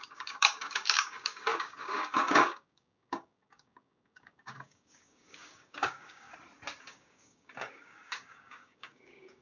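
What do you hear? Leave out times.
Toy model buses being handled and set down on a hard tabletop: scattered clicks and light knocks.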